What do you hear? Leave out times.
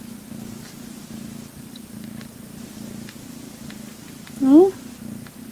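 Mother cat purring steadily while her newborn kittens nurse, with a few faint high squeaks from the kittens.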